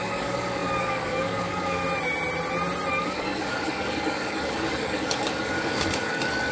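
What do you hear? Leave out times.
SHANBEN electric meat grinder's motor running steadily while mincing red chili peppers, its whine drifting up and down in pitch as the chilies are fed in.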